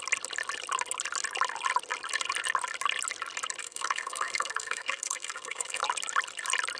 Soundscapes > Nature
Low Marble Stream
Recorded with Zoom H5 in a forest in switzerland
drops, stream, trickle, waterstream, river